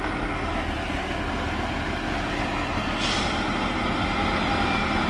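Tatra 148 fire tanker's air-cooled V8 diesel engine running steadily as the truck drives slowly along a dirt track, with a short hiss about two and a half seconds in.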